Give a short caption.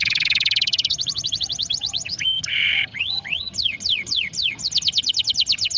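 Domestic canary singing.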